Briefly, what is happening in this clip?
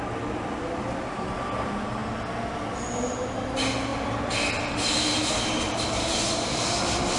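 Inside an MTR M-train car running.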